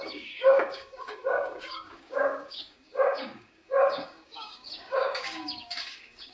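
A dog barking over and over at an even pace, a little more than one bark a second.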